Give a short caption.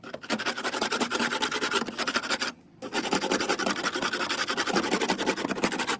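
Hand scraping of flaking old paint off a weathered wooden garage door.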